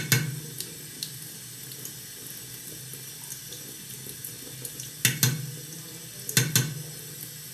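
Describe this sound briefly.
Tap running steadily into a bathroom sink.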